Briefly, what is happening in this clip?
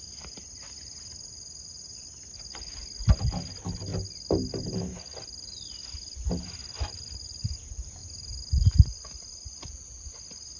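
Steady high-pitched drone of insects.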